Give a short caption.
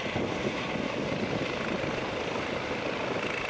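Eurocopter EC135 helicopter lifting off and climbing away: steady turbine and rotor noise with a thin steady whine.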